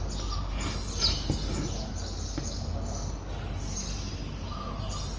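Embroidery thread drawn through cross-stitch fabric in soft swishes, one after another, over a steady low hum.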